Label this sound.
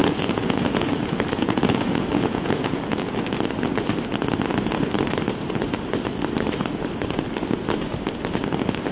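fireworks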